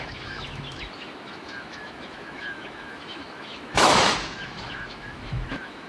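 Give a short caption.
Five shotgun shots fired at driven partridges, unevenly spaced, each a sharp crack that trails off briefly. Faint bird calls can be heard between the shots.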